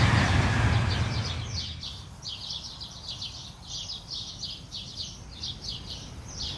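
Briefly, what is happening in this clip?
Shinkansen bullet trains running past at high speed on elevated track, a rushing rumble of wheels and air that swells as each train comes near and fades as it goes, in several shots cut one after another. Rapid high chirping runs underneath in the quieter moments.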